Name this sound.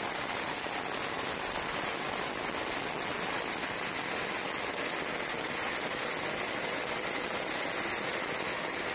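rain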